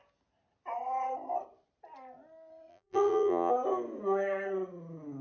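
Siberian husky 'talking' in drawn-out howling tones. A held note breaks off, two short yowling phrases follow, and then, after a sudden click, a louder, longer howl slides steadily down in pitch.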